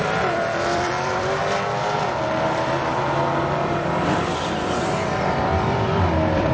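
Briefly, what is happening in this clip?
Modern HEMI V8 drag cars running hard down the strip, engine notes climbing and stepping through the gears.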